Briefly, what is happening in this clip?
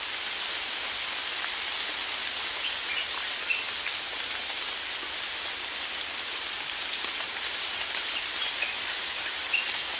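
Steady rainfall in a forest.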